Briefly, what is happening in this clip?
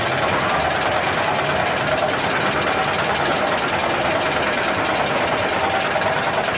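Suspended roller coaster car climbing the lift hill, with the lift mechanism rattling steadily.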